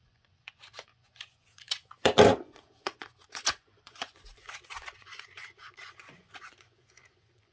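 Box cutter slitting the seal of a small paperboard box, with sharp clicks and cuts, the loudest about two seconds in. Then a stretch of scratchy rubbing as the paperboard is worked open by hand.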